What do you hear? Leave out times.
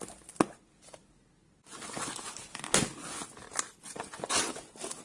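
A cardboard shipping box being opened by hand: the cardboard flaps and foam packing rustle and crinkle in irregular bursts.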